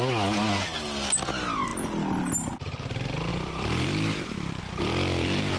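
Beta trials motorcycle engine revving in short throttle blips as the bike climbs a steep rock slope. There are about four bursts, and the pitch rises and falls with each one.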